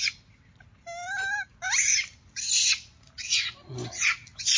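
Young rhesus macaque squealing and screeching while begging for food: about six short shrill calls in a row, with one longer wavering squeal about a second in that slides up at its end.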